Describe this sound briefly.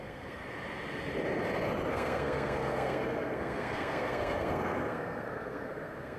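Road vehicles passing a moving bicycle over a steady rush of wind and road noise.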